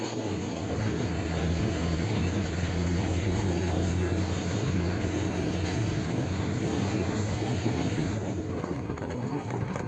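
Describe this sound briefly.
Diesel locomotive running light on a sharply curving line fitted with check rails: steady wheel-on-rail rolling noise.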